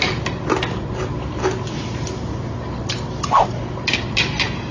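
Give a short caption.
Spoons and forks clinking and scraping on plates while eating.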